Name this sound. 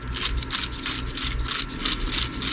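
axle gears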